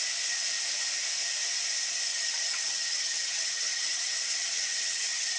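Sawmill band saw running steadily, a loud even hiss with a thin high whine over it.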